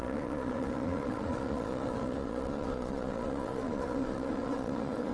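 A large batch of tofu deep-frying in hot oil, sizzling steadily under a constant mechanical hum.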